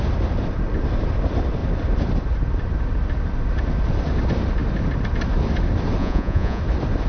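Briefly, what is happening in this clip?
Car driving along the road: a steady low rumble of road and wind noise, swelling gently a few times.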